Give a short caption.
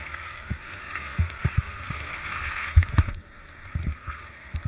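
Muffled rush of powder snow and air past an action camera descending through deep snow, with frequent dull thumps as bumps and turns jolt the camera.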